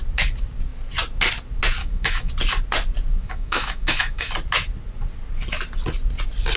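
Tarot cards being handled and shuffled: a run of light, irregular clicks and rustles, with one sharper snap near the end.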